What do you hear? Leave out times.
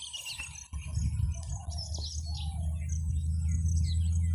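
Many small birds chirping in quick, short calls throughout.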